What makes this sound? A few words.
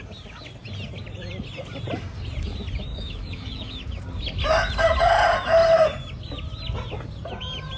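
rooster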